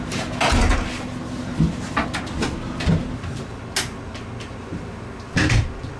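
An apartment front door shutting with a heavy thud about half a second in, followed by scattered light knocks and clicks, and another loud thud near the end.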